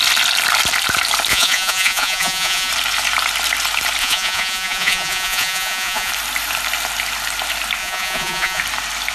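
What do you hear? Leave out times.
Sweet potato slices sizzling as they go into hot ghee in a non-stick pan. The sizzle is loudest about when they drop in and eases off.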